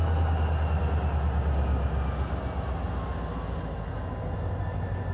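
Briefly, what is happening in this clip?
Diesel locomotive passing close by under power, a GP40M-3 hauling boxcars, with a deep steady engine rumble.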